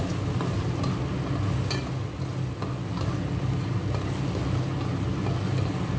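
Chopped okra sizzling as it fries in oil in a pot, stirred with a spatula that scrapes and taps against the pot a few times, over a steady low hum.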